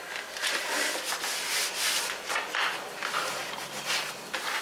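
Card stock being handled and a bone folder rubbed across it to press a freshly glued panel flat: soft, dry rubbing strokes with one sharp tap just past the middle.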